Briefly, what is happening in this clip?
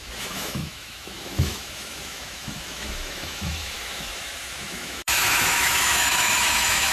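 Carpet extraction cleaner's wand sucking across carpet: a loud steady hiss of suction with a steady whine, which drops away briefly several times between strokes.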